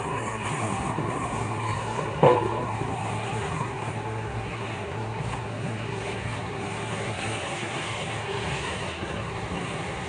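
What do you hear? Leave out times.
Mahindra Loadking Optimo tipper truck's diesel engine running while the hydraulic hoist raises the dump bed and a load of M sand slides out.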